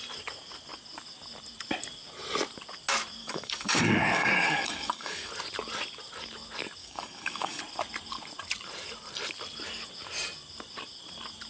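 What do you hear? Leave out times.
Close-up eating sounds: wet chewing and lip smacking of chewy boiled buffalo skin.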